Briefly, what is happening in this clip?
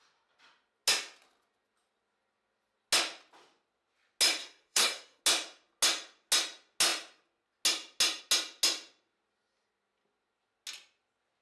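Hammer blows on a steel armour visor plate held on a stake anvil.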